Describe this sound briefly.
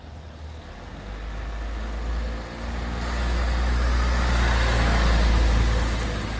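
A motor vehicle driving past.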